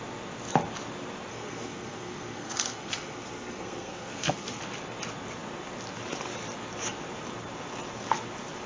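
A knife, then a spatula, cutting and lifting a piece of baked egg casserole in a ceramic baking dish: a handful of light, separate clicks and taps of metal against the dish over a faint steady hiss.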